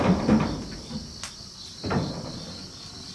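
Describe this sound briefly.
Insects chirring steadily, with a few loud, irregular thuds and knocks from hands-on work.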